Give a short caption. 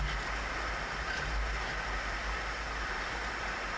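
Rushing mountain stream running over rocks, a steady wash of water noise, with gusts of wind rumbling on the microphone.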